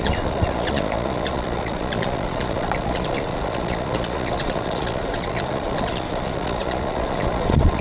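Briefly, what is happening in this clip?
Steady outdoor background rumble with many short, high chirps scattered through it from small birds.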